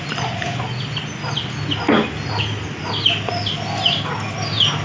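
A bird chirping over and over: short high notes that fall in pitch, about two a second, with a single sharp knock about two seconds in.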